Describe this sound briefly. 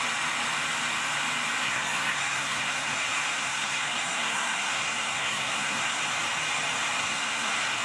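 Vacuum cleaner running steadily with its hose on a vacuum storage bag's valve, sucking the air out as the bag compresses.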